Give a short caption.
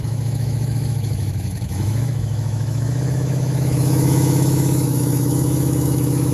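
Monster ride truck's engine running loudly, idling and being revved several times, its pitch rising and falling.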